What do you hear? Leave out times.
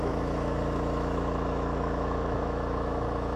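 Engine noise on an electrofishing boat: a steady, even drone that holds one pitch without revving.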